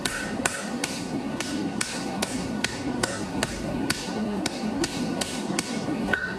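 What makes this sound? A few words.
blacksmith hammer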